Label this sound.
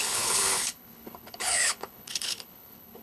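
cordless drill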